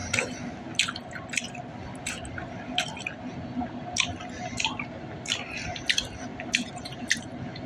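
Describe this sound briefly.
A person chewing chicken nuggets close to the microphone: irregular wet mouth clicks and smacks.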